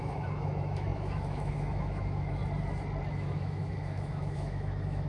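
Cabin noise of an EMU-A1 Skytrain electric train running: a steady low hum and rumble with a faint high whine held at one pitch.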